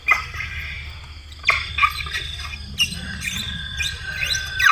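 Baby Asian elephant suckling at its mother's teat: short wet slurping smacks at irregular intervals, the loudest one near the end.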